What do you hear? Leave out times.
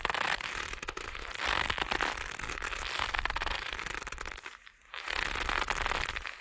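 Black leather gloves rubbed and squeezed close to a binaural microphone, giving a dense, crackling leather creak with a few brief pauses.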